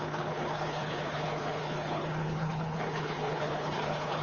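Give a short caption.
Mercedes-Benz Unimog 406's six-cylinder diesel engine idling steadily.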